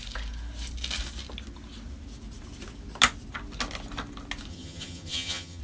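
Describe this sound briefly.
Coloured pencils working on paper at a tabletop.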